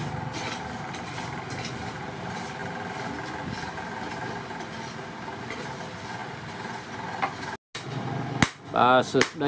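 Steady background drone for about eight seconds, cut off abruptly. After a brief pause come a few sharp hammer blows on red-hot steel at the anvil, with a voice among them.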